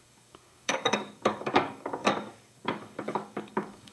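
Light metallic clicks and clinks as a multi-tooth spanner wrench is handled and fitted onto the collet nut of an ER collet chuck held in a bench tightening fixture. The clicks come in several short groups over a few seconds.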